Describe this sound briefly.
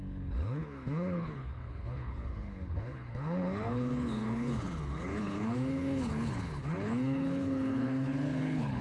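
Snowmobile engine revved up and down in repeated short bursts as the sled struggles through heavy, wet, sticky snow while the rider tries to turn it around and get unstuck.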